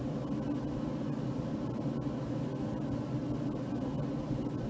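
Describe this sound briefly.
Kern laser cutter engraving checkering into a hard maple grip.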